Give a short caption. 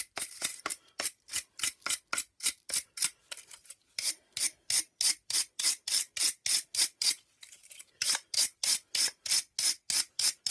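Small wire brush scrubbed rapidly back and forth over the plastic brushroll of a Shark NV602UK vacuum power nozzle, cleaning it.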